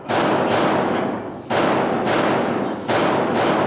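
Pistol shots fired in pairs: three double-taps, six loud shots in all, each with a long ringing tail.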